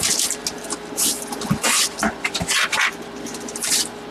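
Short, scattered rustles and scrapes of packaging being handled, about eight in a few seconds, over a faint steady hum.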